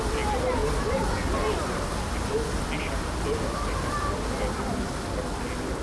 Vierchni Horad, Minsk, Belarus, at fountain
The Place of Freedom, morning mass in the church and working fountaim